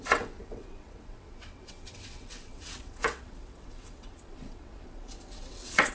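A large kitchen knife slicing through a peeled onion into thick rounds, each cut ending in a sharp knock of the blade on the wooden cutting board: three cuts, a few seconds apart.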